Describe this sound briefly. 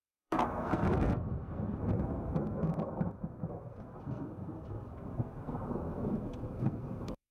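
Thunder.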